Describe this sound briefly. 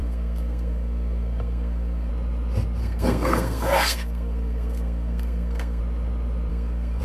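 Shop-made wooden grooving plane cutting a groove along a board.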